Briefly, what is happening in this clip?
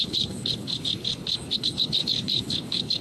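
Insects chirping.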